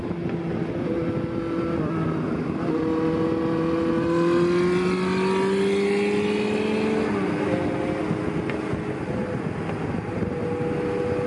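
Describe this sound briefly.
Several Honda CB400Four motorcycles running together at cruising speed, their air-cooled inline-four engines on short aftermarket mufflers, with road and wind noise. The engine notes drift up and down.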